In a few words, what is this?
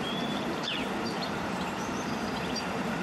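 bird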